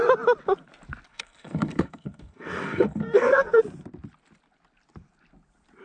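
Water splashing as a bass is scooped into a landing net and lifted out of the water, with clatter of the net and gear and short wordless shouts from the angler. It all stops about four seconds in.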